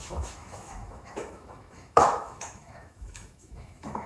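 A sudden sharp knock about two seconds in, among a few quieter clicks and handling sounds.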